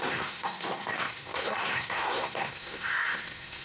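A metal spoon stirring boiling gravy in a clay pot, scraping and knocking against the pot in repeated strokes over the bubbling of the boil.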